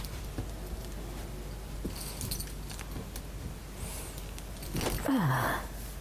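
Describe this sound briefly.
Scattered light clicks, knocks and small clinks of someone moving through a cluttered room and brushing or handling small objects.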